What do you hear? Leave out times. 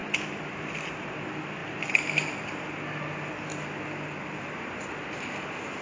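Plastic drinking straws being handled and pressed onto a paper sheet.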